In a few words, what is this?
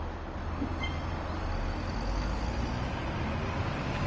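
dump truck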